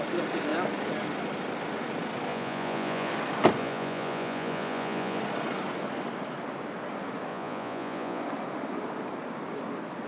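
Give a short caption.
Steady outdoor background noise with faint, indistinct voices in the distance.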